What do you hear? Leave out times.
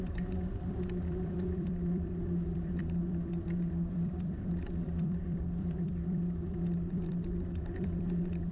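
A motor running steadily at an even pitch over a low rumble.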